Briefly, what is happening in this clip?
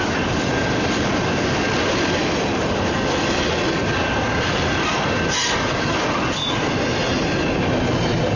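Canadian National double-stack intermodal train rolling past at close range: a steady loud rumble and rattle of the well cars and wheels, with a few sharp clacks and a thin steady squeal of wheels against the rail.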